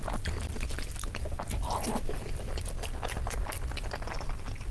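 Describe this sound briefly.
Close-miked sounds of someone eating rice and curry with the hands, sped up to double speed: chewing and mouth smacking made of dense, quick wet clicks, with a few louder smacks.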